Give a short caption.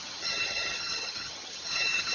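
Electric grinder grinding the paint off the steel front wing of a classic Mini to take away bubbles in the paint and the rust beneath them. It makes a steady grinding hiss, and a higher whine comes and goes several times.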